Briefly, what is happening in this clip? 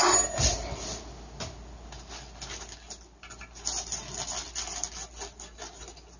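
Scattered clicks and light scrapes of a graphics card and computer chassis parts being handled.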